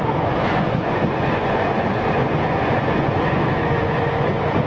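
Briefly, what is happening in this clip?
Inside a London Underground D stock train running between stations: steady wheel and running noise with a motor whine that climbs slowly in pitch as the train gathers speed. There are a few sharp clicks.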